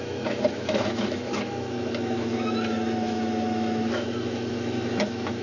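Backhoe loader's diesel engine running steadily, heard from inside the cab, with a higher whine held for a couple of seconds midway as the digging arm works, and scattered knocks and rattles.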